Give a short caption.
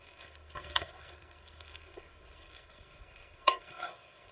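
Tableware sounds: a wooden spoon tossing salad in a clay bowl.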